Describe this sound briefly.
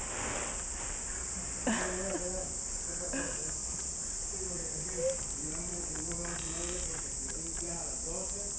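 Steady, high-pitched chorus of insects.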